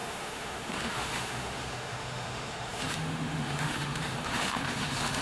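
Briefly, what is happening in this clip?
A few rustles and knocks as an inflatable sleeping pad is handled and lifted upright.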